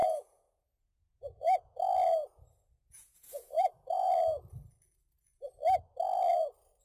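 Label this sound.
dove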